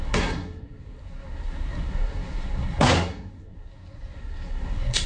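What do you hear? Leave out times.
Gunshots from other lanes of an indoor shooting range: four sharp shots at irregular intervals.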